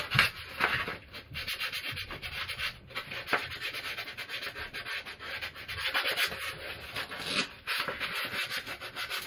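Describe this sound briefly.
A new wooden axe handle being hand-sanded with sandpaper: quick, continuous back-and-forth rubbing strokes.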